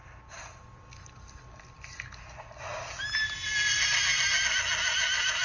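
A horse neighing: one long, wavering whinny that begins about halfway through and lasts over two seconds, with a couple of faint short noises before it.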